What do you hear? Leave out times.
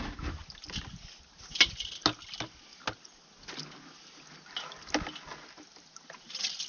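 Water sloshing and trickling as concentrate is scraped and rinsed out of a homemade hydrocyclone bowl, a converted Weber kettle barbecue bowl, into a pan. Irregular scrapes and knocks of a plastic scraper against the bowl sound between splashes.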